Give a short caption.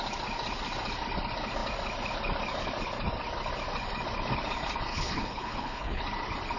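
Scania lorry's diesel engine running low and steady at close range as the truck creeps forward at walking pace, with a few dull knocks.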